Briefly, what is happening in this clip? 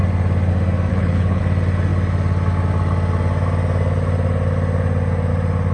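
John Deere X300 lawn tractor's engine started.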